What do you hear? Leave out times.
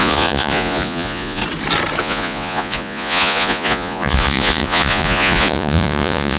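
Ski boots crunching on packed snow, with skis and poles clicking and knocking together as they are picked up and carried.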